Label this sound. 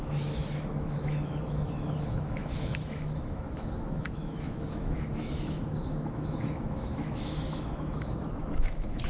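bird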